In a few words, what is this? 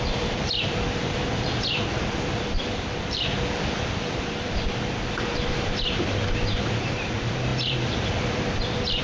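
swing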